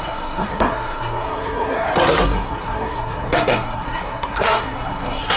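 Five sharp knocks and thuds spaced about a second apart, the second the loudest with a low thump under it, like doors or cupboards being handled.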